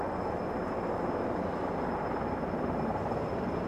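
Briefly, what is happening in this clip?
Sikorsky S-64 Skycrane heavy-lift helicopter in flight, its main rotor and twin turbine engines making a steady, even noise.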